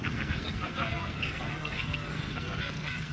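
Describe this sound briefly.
A 1943 WWII jeep's four-cylinder engine running steadily as it drives slowly across grass, growing louder as it comes closer.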